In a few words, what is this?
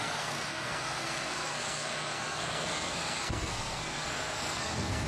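jet engine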